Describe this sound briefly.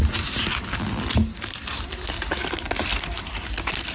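Paper envelope handled and torn open by hand: a steady crackle of crinkling, rustling paper.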